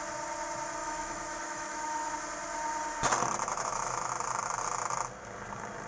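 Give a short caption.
Four tiny DC motors of a homemade matchbox drone spinning up with their propellers into a steady high whine.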